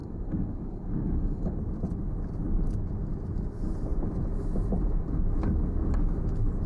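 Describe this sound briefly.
Land Rover Discovery 4 crawling in low range over a rutted forest track, heard from inside the cabin: a steady low rumble of engine and tyres, with scattered knocks and clicks as it rides over the ruts.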